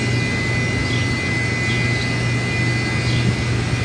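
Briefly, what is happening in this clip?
Steady mechanical hum of running machinery: a constant low drone with two high, even whining tones over it and scattered faint ticks.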